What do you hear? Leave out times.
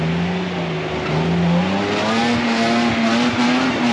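Nissan Patrol 4WD engines revving up and down as the vehicles drive through deep mud ruts.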